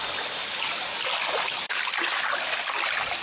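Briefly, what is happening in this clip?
Shallow stream running over rocks.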